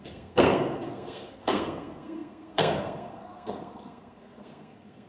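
Sharp slapping impacts from a barefoot pencak silat solo form on foam mats: three loud ones about a second apart, then a softer fourth, each echoing briefly in the hall.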